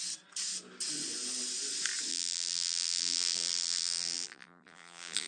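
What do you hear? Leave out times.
Spray paint hissing from the nozzle: two short bursts.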